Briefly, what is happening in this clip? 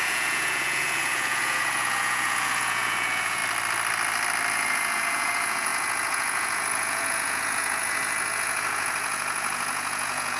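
MTZ-82 tractor's four-cylinder D-240 diesel, freshly overhauled, running under load as it tows a loaded two-axle trailer of clay uphill through mud.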